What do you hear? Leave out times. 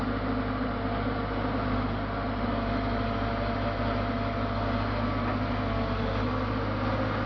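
ACE backhoe loader's diesel engine running steadily under load, heard from inside the operator's cab, with occasional knocks and clatter as the machine works.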